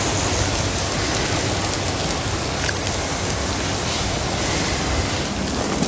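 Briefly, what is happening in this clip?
Steady hiss of falling snow.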